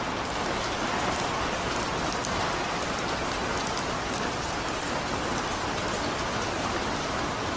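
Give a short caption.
Steady rain falling, an even hiss of rain with scattered sharper drop ticks.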